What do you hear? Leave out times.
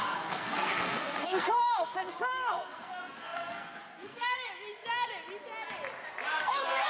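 Echoing gym sound of a youth basketball game: a basketball dribbling on the hardwood court under shouting voices from players and spectators.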